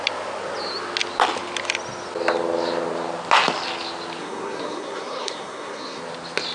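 Two loud, sharp cracks of a softball striking hard, one about a second in and one near the middle, with lighter clicks between. Small chirps, like birds, run throughout, and a faint steady hum sets in about two seconds in.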